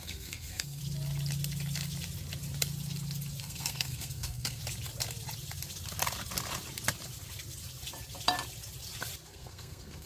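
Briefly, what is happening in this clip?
Water poured into a bowl of crushed instant noodles, among scattered small clicks and knocks of handling.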